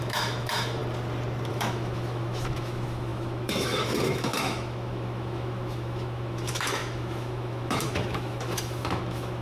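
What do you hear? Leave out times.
Clinks and knocks of dishes and coffee equipment being handled behind a café counter, scattered irregularly over a steady low hum from an appliance.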